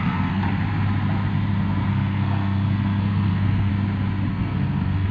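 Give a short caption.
Motor vehicle engine running steadily with tyre and road noise over a gravel roadbed, heard from inside the moving vehicle.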